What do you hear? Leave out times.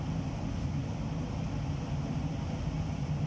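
Compressed-air paint spray gun hissing as it sprays clear coat onto a car panel.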